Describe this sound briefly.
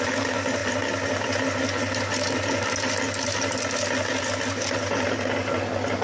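Electric meat grinder motor running with a steady low hum while it crunches and crackles through peanut M&M candies, crushing them through the cutting plate.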